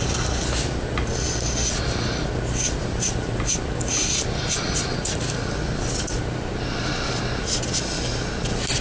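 Oil-based paint marker drawing lines on a crayon-and-wax-paper butterfly wing: faint, uneven short scratches of the tip and an occasional tap, over a steady low hum.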